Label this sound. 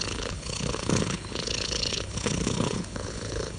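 cat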